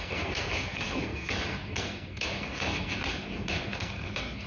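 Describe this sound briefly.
Open palm patting a scrunched-up paper ball up into the air again and again.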